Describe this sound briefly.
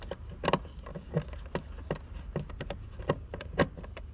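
Hand screwdriver driving the clamp screw of a blue plastic old-work single-gang electrical box, tightening its clamp against the inside of the wall: irregular clicks and knocks from the driver, screw and plastic box.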